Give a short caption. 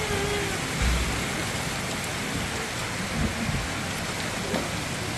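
Hail and rain falling hard in a steady, dense hiss on the roofs and awnings of a courtyard.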